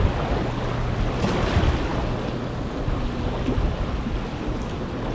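Sea waves washing in, with one fuller surge of wash about one and a half seconds in, over wind rumbling on the microphone and a faint steady low hum.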